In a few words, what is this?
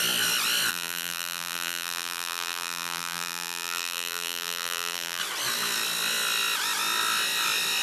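power tool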